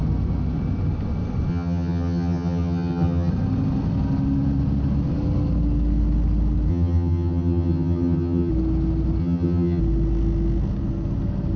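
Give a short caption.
LiAZ-5292 city bus running along, heard from on board: a steady engine and drivetrain rumble.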